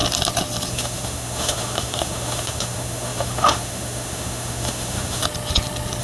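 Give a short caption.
Trading cards being handled and shuffled by hand: light scratching and soft clicks as the cards slide against each other.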